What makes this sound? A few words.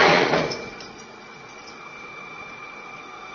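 machining centre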